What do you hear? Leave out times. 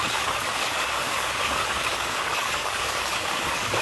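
Passenger train running at speed: a steady rush of wheels on the rails and wind past an open coach window, unchanging throughout.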